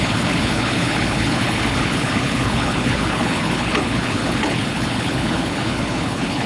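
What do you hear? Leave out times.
Two-car diesel railcar set running on the line.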